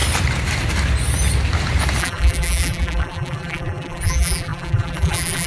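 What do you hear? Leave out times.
Macaques scuffling and running over dry leaf litter, the leaves rustling.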